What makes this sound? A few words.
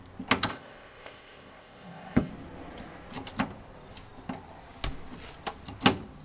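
universal joint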